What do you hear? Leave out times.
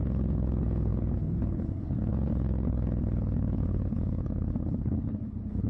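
Triumph Scrambler 1200 XC's parallel-twin engine running under way.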